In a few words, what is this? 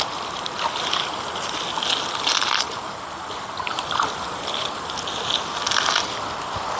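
cow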